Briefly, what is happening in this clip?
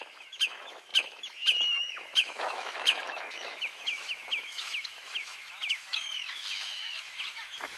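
A chorus of wild birds calling.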